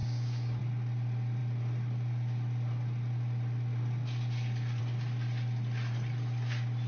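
Steady low machine hum, unchanging throughout. From about three and a half seconds in there is light clattering and rustling.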